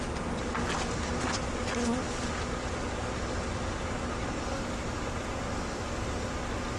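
Honeybees buzzing steadily around the hive entrances. There are a few short clicks about a second in, and a brief falling buzz near the end.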